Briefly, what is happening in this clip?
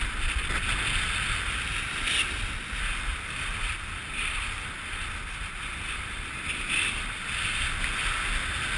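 Wind rushing over a GoPro HD Hero's microphone, with skis hissing and scraping on packed snow, during a fast downhill ski run. A steady rush with no pitched tone that eases a little as the skier slows from about 70 to 45 km/h.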